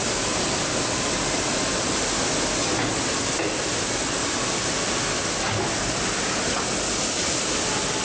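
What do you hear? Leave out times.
Steady loud hiss of running machinery, with a few short clicks and knocks scattered through.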